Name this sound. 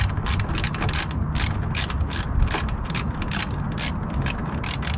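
ratchet wrench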